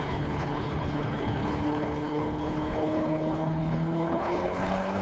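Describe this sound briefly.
Seat Leon Supercopa racing car's turbocharged four-cylinder engine at full race pace, heard from inside the cabin: the note climbs through each gear and drops suddenly at every upshift, several times over, with falling stretches under braking.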